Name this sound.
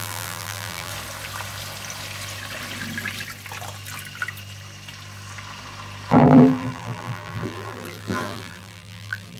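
pouring water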